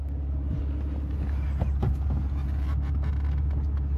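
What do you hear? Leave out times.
Mercedes-Benz C320's 3.2-litre V6 idling steadily, with a few light knocks and clicks.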